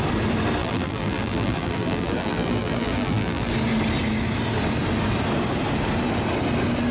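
Double-stack container freight train passing close by: a steady, loud rumble of steel wheels on the rails, with a low hum that comes and goes.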